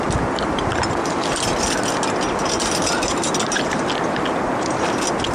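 Light clinking and ticking of climbing hardware, carabiners and cams on a harness rack knocking together as a climber moves, over a steady low rushing noise.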